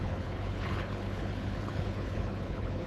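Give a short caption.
A car driving: steady engine hum with tyre and road noise.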